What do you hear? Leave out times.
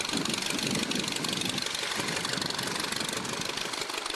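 de Havilland Tiger Moth's four-cylinder Gipsy Major engine and propeller running steadily, with a pulsing low throb under a loud propeller hiss.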